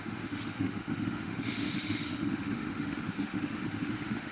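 Propane burner firing a copper monotube steam boiler, a steady low rumble while the boiler is still heating up and building pressure. A brief higher whine comes in about two seconds in.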